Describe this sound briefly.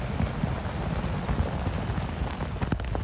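Rumble of a rock blast, with scattered cracks of rock and debris landing.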